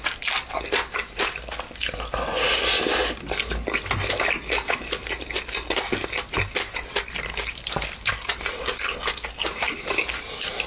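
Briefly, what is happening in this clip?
Close-miked eating sounds of spicy bulgogi hotpot and kimchi: wet chewing, smacking and slurping, with small clicks of utensils on dishes.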